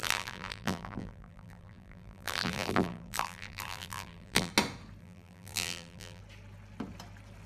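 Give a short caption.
Steel sauté pan of spaghetti with mussels and clams being tossed and stirred over a gas flame while the pasta finishes in its sauce.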